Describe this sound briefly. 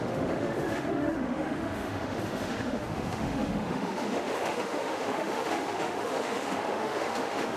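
G class diesel locomotive passing close.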